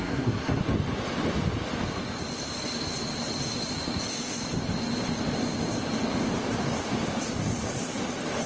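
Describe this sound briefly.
A locomotive-hauled passenger train running along the track, heard from an open carriage window: a steady rumble of wheels on rails with rushing air.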